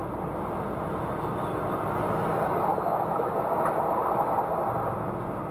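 Steady moving-vehicle noise: engine and road rumble from a vehicle on the move, swelling slightly in the middle.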